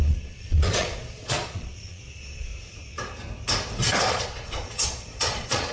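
A series of short knocks and clicks at uneven intervals, bunched most closely a little past the middle.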